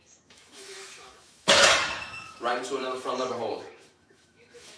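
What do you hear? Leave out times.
A loaded barbell (275 lb of plates) set down on the floor after the last deadlift rep.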